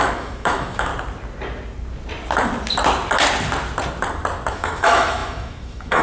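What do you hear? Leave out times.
Table tennis ball being hit back and forth in rallies, a quick series of sharp clicks as it strikes the bats and bounces on the table, with short pauses between points.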